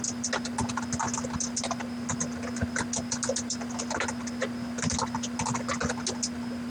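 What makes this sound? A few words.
keyboard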